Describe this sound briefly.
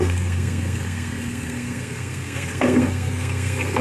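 Bitter melon and egg frying gently in a nonstick pan while a spatula stirs through it.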